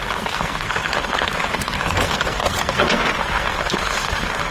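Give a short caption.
Steady rain falling, with many scattered sharp taps and ticks through it.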